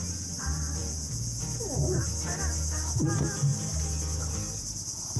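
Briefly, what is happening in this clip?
Steady, loud, high-pitched insect chorus from the mangrove forest, an even buzzing drone that does not break.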